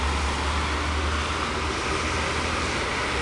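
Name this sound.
road traffic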